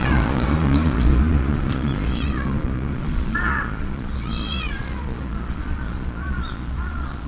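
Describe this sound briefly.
A cat meowing again and again, about ten short calls spread out, each sliding down in pitch.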